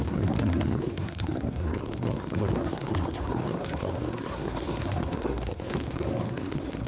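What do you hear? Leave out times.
Log fire burning in a fireplace: a steady rush of flames with frequent small crackles.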